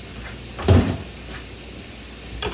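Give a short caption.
Diced onions and garlic sautéing in a frying pan on a gas stove: a faint steady sizzle broken by sharp clicks and knocks of a spoon and jar against the pans.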